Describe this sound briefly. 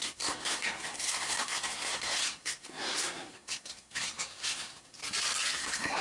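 Hand sanding inside the steel bush eye of a Land Rover Defender front radius arm held in a vise: abrasive rubbed back and forth in quick runs of scratchy strokes with short pauses, cleaning out the bore for new bushes.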